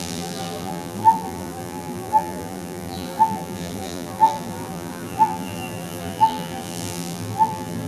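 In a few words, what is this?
bird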